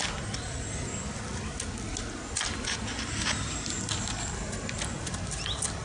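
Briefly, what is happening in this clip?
A knife blade scraping hardened resin off conifer bark.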